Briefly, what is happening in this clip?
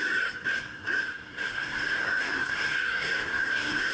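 2010 Husqvarna WR300 two-stroke dirt bike engine running hard along a dirt trail, its revs rising and falling through gears and corners.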